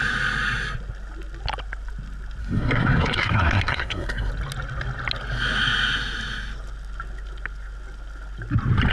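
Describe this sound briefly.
A scuba diver breathing through a regulator, recorded underwater.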